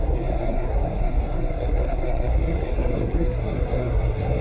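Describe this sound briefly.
Mazda Miata race car's four-cylinder engine heard from inside the cabin under hard driving.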